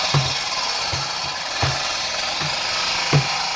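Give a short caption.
Table saw ripping an old timber beam lengthwise: a steady, loud hiss of the blade cutting through the wood as the beam is pushed along the table.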